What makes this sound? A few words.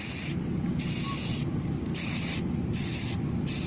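spray can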